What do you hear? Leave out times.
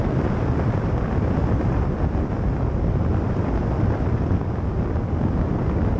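Steady wind buffeting the microphone of a car-mounted camera, mixed with the low rumble of a car driving along a gravel road.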